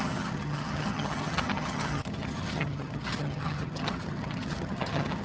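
Yanmar VIO50 mini excavator's diesel engine running at a distance, a steady low rumble, with irregular crackles and snaps over it.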